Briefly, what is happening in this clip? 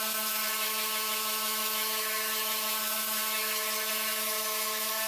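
A small electric motor running at a steady, high, unchanging pitch.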